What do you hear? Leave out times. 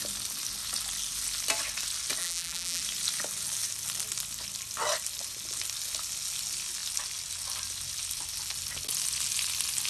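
Aromatics (lemongrass, galangal, onion and chilli) frying in hot oil in a steel wok.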